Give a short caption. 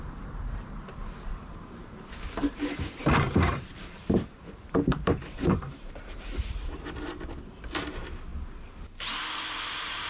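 Chipboard panels knocked and bumped against each other and the plywood base as a side panel is handled into place.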